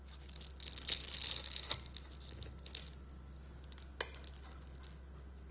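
Crisp syrup-soaked phyllo pastry (şöbiyet) crackling and crunching for about two and a half seconds as a fork and knife cut through its layers. The crunch shows the layers are still crisp after soaking up the syrup. A sharp clink of cutlery against the ceramic plate comes about three and a half seconds in, then a few lighter crackles.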